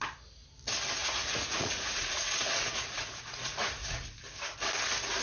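Close rustling and scraping handling noise right against the microphone, starting about half a second in, with scattered light clicks.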